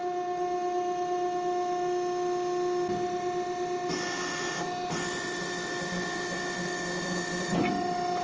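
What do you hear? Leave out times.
CNC press brake running through a 90-degree bend in aluminum sheet.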